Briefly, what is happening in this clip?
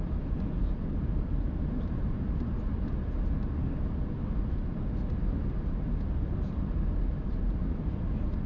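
Steady road and engine noise of a car driving, heard inside the cabin: a low, even rumble of tyres on wet pavement and the engine.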